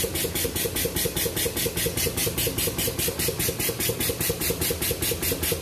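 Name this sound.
engine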